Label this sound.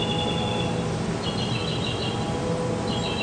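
bird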